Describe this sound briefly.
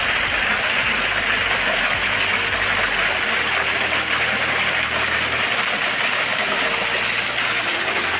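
Steady rush of a waterfall spilling over rock ledges: an even, unbroken hiss of falling water.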